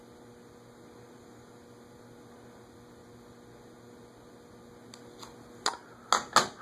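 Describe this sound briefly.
Steady low electrical mains hum.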